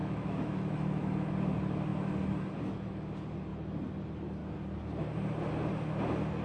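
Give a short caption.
KiHa 120 diesel railcar running, heard from inside the car.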